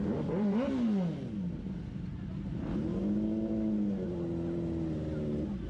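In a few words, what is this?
motorcycle engine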